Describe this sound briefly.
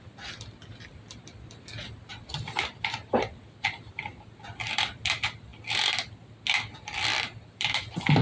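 Irregular small clicks and taps of hands working a hot glue gun and handling plastic craft pieces while gluing a fake cookie in place.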